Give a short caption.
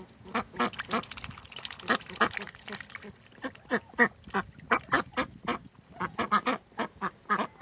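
Domestic ducks quacking and dabbling their bills in a tub of drinking water, in runs of quick short sounds that come and go.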